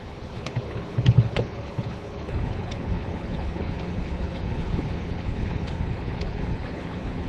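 Wind rumbling on the microphone. There is a cluster of dull thumps just over a second in and a few light clicks. The rumble turns steadier and a little louder from about two and a half seconds in.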